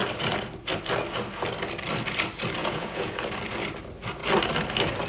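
Hand-cranked metal rotary drum grater grinding walnuts: a continuous, uneven dry rasping and crunching as the nuts are shredded against the turning drum. It starts abruptly just after the beginning.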